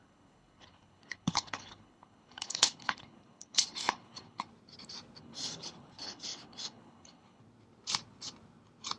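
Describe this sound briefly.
Precision hobby knife blade scratching and cutting along the seam of a polystyrene foam box. Short scratchy strokes come first.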